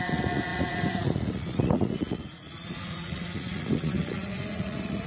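Radio-controlled model airplane motor running: a steady whine that drops in pitch and fades about a second in, with a lower tone coming in near the end. Wind gusts on the microphone throughout.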